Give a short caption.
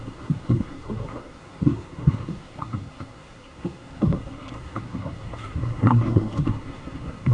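Choppy sea slapping and splashing against the hull of a plastic sit-on-top fishing kayak in irregular bursts, with some wind.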